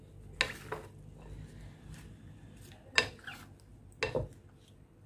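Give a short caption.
Wooden spatula stirring and tossing creamy chopped fruit in a glass bowl, with a handful of sharp knocks and clinks where it strikes the glass.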